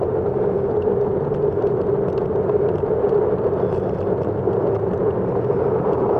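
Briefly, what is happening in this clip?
Steady riding noise of a bicycle rolling along a concrete street, picked up by a bike-mounted camera: an even rushing hum with faint scattered ticks above it.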